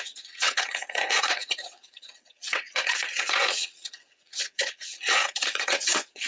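Black cardstock being folded and creased by hand along its score lines: a scatter of short, faint papery crackles and rustles with brief pauses between them.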